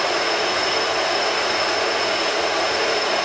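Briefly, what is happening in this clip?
Workshop machinery running steadily: the even rushing drone of electric power-tool motors and dust extraction, with a constant whine held over it.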